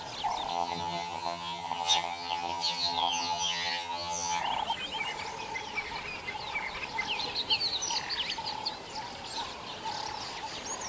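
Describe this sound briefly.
Bush ambience of many small birds chirping and calling in short, scattered notes, over a steady pulsing call underneath.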